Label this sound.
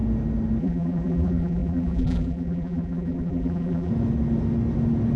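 bus engine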